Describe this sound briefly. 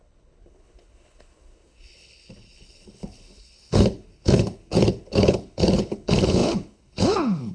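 Air impact wrench hammering in about seven short bursts to break a nut loose on a hydraulic lift cylinder; the last burst winds down with a falling pitch. A steady hiss of air comes before the first burst.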